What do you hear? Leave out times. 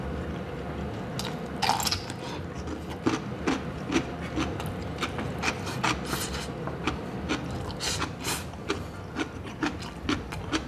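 Close-up eating sounds: wet chewing and smacking of mouthfuls of rice and pork, with wooden chopsticks clicking and scraping against stainless steel trays, many short clicks over a steady hum.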